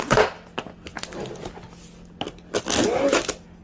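Knife slitting packing tape along the seam of a cardboard box, with scraping and small taps, and one sharp knock on the box about a third of a second in.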